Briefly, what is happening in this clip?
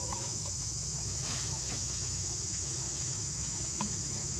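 Steady high-pitched drone of insects in tropical forest, unbroken throughout, over a low steady rumble and a few faint ticks.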